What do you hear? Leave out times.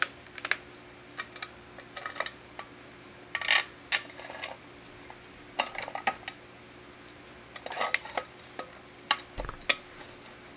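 Steel parts of a tractor loader's quick-attach latch clinking and clicking as the spring-loaded lever and its linkage are worked by hand, in irregular bursts.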